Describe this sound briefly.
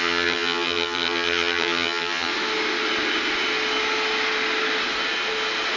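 Hair dryer blowing steadily with a vacuum cleaner running under it.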